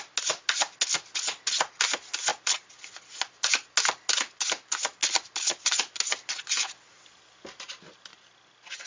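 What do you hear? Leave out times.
A tarot deck shuffled by hand.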